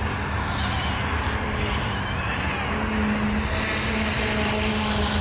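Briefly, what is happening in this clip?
OMP Hobby M1 electric RC helicopter in flight.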